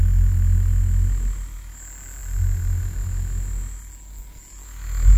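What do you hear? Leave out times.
Silicone facial cleansing brush rubbed over a furry microphone windscreen, giving deep, muffled rumbling strokes.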